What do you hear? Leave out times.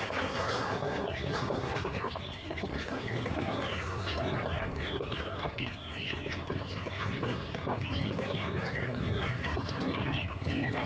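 A bowl full of black and yellow ducklings peeping, with rapid clicks and taps of their bills pecking feed off the stainless steel bowl.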